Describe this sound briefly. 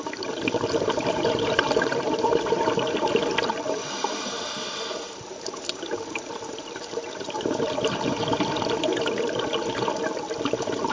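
Scuba diver breathing through a regulator, heard underwater.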